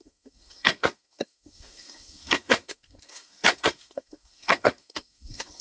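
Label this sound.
wood striking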